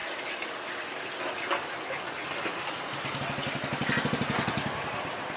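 Street-side background noise with a single sharp clink about one and a half seconds in. From about two and a half seconds in, a small engine runs with a low, even putter for about two seconds and then fades.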